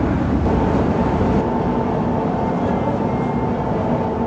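Hong Kong MTR metro train running through an underground station: a steady rumble, joined about half a second in by a steady whine.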